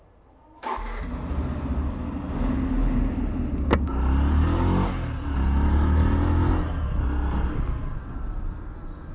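Yamaha FZS V3's 149 cc single-cylinder motorcycle engine starting about half a second in, then running with its note rising and falling as it is revved. A sharp click about three and a half seconds in.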